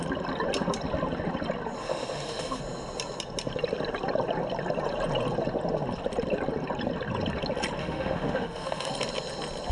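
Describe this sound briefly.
Underwater breathing through a scuba regulator.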